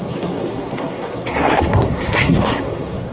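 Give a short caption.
A small jon boat being pushed off a muddy bank with a tree branch.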